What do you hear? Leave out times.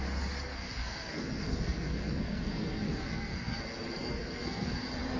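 Steady rumble of a mountain bike's tyres rolling over paving and tarmac.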